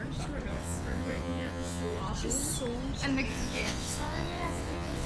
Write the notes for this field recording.
My proximity to Botanic Gardens allows me to take multiple walks through the park, it is a wonderful place to change scenery after constantly looking at the walls of my apartment. There are always people in and out of the park, either coming to take a stroll, or passing through to get to another destination. Whereas as a few months ago, this place was deserted and the sounds of nature and wildlife thrived, has now blended with human sounds once again. It is nice to see and hear people trying to find normality in their lives again.